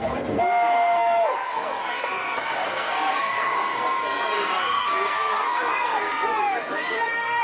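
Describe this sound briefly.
Crowd of many young players' voices chattering and shouting over one another on a football sideline.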